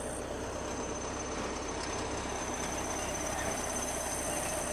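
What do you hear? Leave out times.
Crawler bulldozer's diesel engine working hard as the blade shoves a heap of earth, with a rapid clatter from the running gear.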